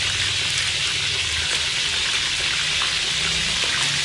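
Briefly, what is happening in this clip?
A whole frog frying in hot oil in a wok: a steady sizzle with small crackles now and then.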